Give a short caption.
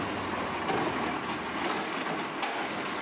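Heil Python automated side-loader garbage truck running at the curb while its hydraulic arm lifts and dumps a cart.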